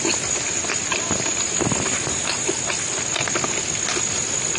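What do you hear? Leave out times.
Close-up mukbang eating sounds of rice and pork eaten by hand.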